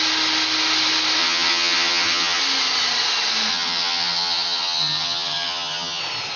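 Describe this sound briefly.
Table-mounted circular saw running steadily with no cut.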